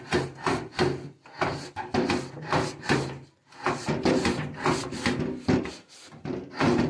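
A cloth scrubbing back and forth over the slats of a painted metal louvered window shutter, in quick rubbing strokes of about three or four a second with a few short breaks.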